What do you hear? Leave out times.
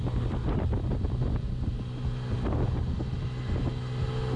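Yamaha Tracer 900's three-cylinder engine running at low road speed, with wind buffeting the microphone.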